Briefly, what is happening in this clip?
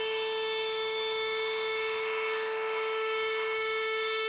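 Volunteer fire station's alarm siren sounding the call-out for the crew.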